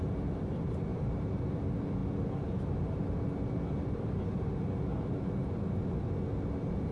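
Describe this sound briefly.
Steady cabin noise of a jet airliner in flight: turbofan engines and rushing air, low and even, with a faint steady hum running through it.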